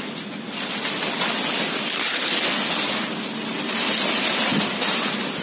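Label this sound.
rustling leaves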